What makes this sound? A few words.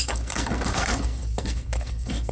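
power saw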